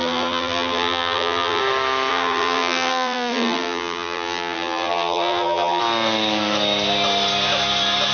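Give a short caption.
Radio-controlled model airplane's engine and propeller running with a steady buzz.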